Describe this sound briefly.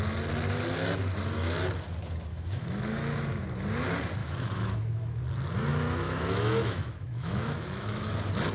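Economy-class demolition derby cars' V8 engines revving hard over and over, several at once, their pitch rising and falling as the cars ram and push.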